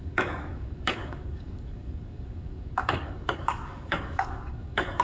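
Table tennis ball clicking off the paddles and the table: two single clicks, then from about three seconds in a fast rally of about nine sharp clicks.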